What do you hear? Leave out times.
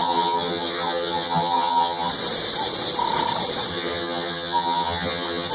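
A steady, dense high-pitched insect chorus of crickets or cicadas in dry bushveld grass.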